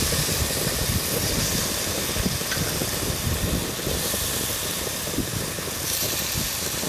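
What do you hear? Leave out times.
Wind buffeting the microphone: a steady, uneven low rumble with a high hiss that swells and fades several times.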